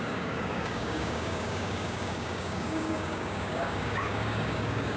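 Steady outdoor background noise with a low engine hum coming in about one and a half seconds in, and two short faint calls about four seconds in.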